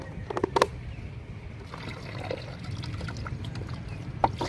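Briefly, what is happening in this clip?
Water poured and shaken out of plastic soda-bottle fish traps into a bucket of water, with scattered sharp clicks and knocks as the plastic bottles are handled.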